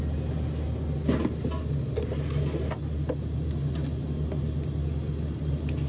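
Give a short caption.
A steady low rumbling hum.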